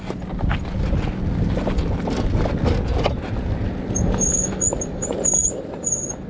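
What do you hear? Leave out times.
ONYX RCR electric bike's disc brakes squealing in a string of short, high-pitched squeals while riding downhill on a rough dirt trail, over a steady low rumble.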